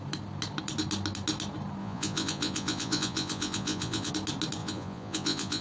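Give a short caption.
Metal palette knife spreading and mixing thick acrylic paint.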